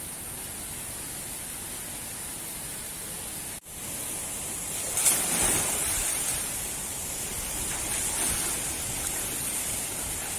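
A person diving into a swimming pool: one loud splash about four and a half seconds in, then water sloshing, over a steady hiss.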